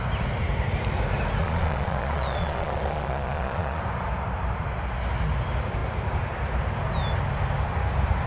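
Steady outdoor rumble and hiss, with two short falling bird chirps, about two and seven seconds in.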